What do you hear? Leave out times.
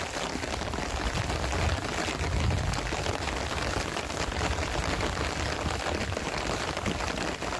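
Steady rain falling, an even, dense patter with no letup.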